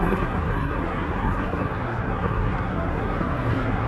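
Steady engine and road noise of a moving car, heard from inside the cabin.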